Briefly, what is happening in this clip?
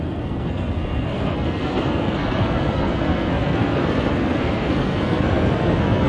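Rough surf breaking and washing steadily, with wind buffeting the microphone into a dense low rumble that swells and eases a little.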